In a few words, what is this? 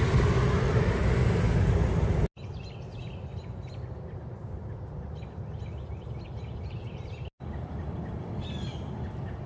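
floodwater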